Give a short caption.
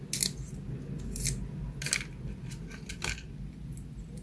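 Scattered sharp clicks and light rustles as the iPhone's Lightning-to-USB cable and its packaging are handled.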